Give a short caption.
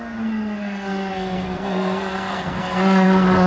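Rally car engine at full throttle as the car passes and climbs away.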